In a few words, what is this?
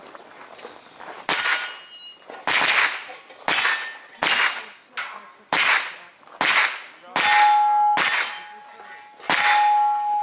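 gunshot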